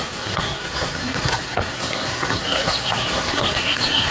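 Birds chirping in short, quick calls through the second half, with clucking, over a few sharp knocks, the loudest in the first two seconds.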